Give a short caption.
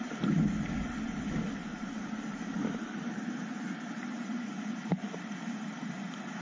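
Steady rush of a whitewater river's rapids.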